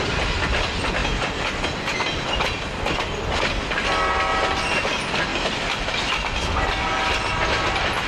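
Loaded freight cars rolling past at close range, their steel wheels clicking steadily over rail joints over a continuous rumble. Two short pitched tones sound over it, about three and a half and six and a half seconds in.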